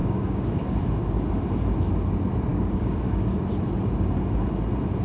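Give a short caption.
Boeing 737 cabin noise on the landing approach: a steady rumble of engines and airflow with a constant low hum, heard from inside the cabin.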